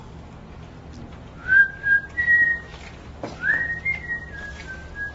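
A person whistling a tune: short held notes stepping up and down, starting about one and a half seconds in, with a quick upward slide into a higher note about three and a half seconds in.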